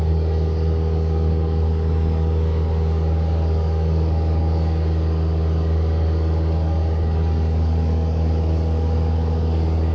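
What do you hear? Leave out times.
Cessna 172S's four-cylinder Lycoming engine and propeller droning steadily in cruise, heard from inside the cockpit.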